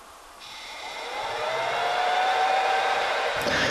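A ToolkitRC M6D AC charger's internal cooling fan kicks in as the charger heats up under a 6 A charge. A hiss starts about half a second in, then a whine rises in pitch as the fan spins up and settles. It is not the quietest, but not dreadful.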